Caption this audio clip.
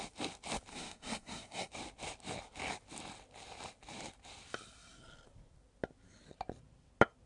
I used a Zoom H4n Pro capsule mic to record a wooden mortar and pestle. I filled it with bird seed (small seeds) and used a variety of techniques to grind the seed down. I also tapped the sides of the mortar with the pestle. This sound is in mono.